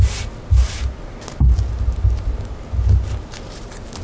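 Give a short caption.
A deck of tarot cards being shuffled by hand. It starts with soft handling and low bumps.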